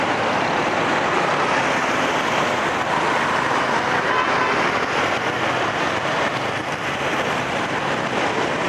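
Steady road and wind noise from riding a motorbike through city traffic: an even rush with no distinct events.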